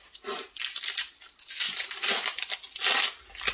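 Plastic wrapper of an Upper Deck hockey card pack being torn open and crinkled, in several quick crackling bursts.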